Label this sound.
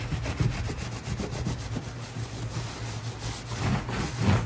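rubbing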